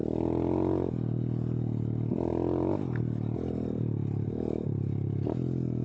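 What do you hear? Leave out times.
125 cc pitbike's single-cylinder four-stroke engine running under load on the move, its revs climbing and dropping again and again as the throttle is worked.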